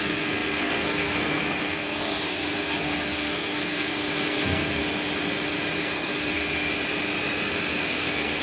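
Holztek CNC nesting router running on a panel: the spindle gives a steady high whine over a constant rushing noise, with a brief low bump about four and a half seconds in.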